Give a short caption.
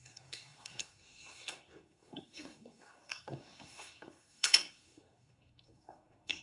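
A man eating close to the microphone: chewing and lip smacking.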